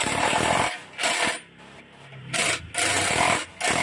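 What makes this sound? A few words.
impact wrench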